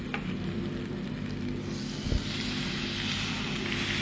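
Food sizzling on a hot ridged cast-iron sizzler platter under a grilled chicken steak and rice: a steady hiss that grows louder about two seconds in.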